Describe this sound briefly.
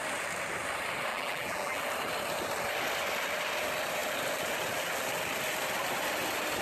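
Ropa euro-Tiger self-propelled sugar beet harvester lifting beets.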